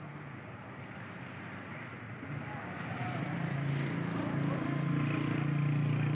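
Vehicle engine running over a steady hiss of road and wind noise, its low hum growing louder over the last few seconds.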